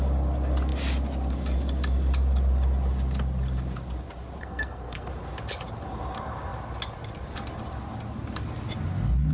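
Light, scattered clicks and ticks of the Quadrajet carburetor's small metal choke and throttle linkage being handled and worked by hand to check that it moves without binding, with one sharper click about halfway through. A faint low hum sits under the first few seconds.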